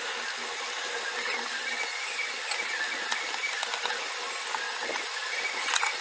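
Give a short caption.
Scattered light clicks and taps from a screwdriver and hands handling a mixer grinder's plastic base, over a faint steady hiss with wavering high squeaky tones.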